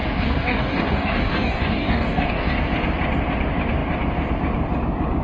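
Train engine running: a steady low rumble with a faint steady hum over it.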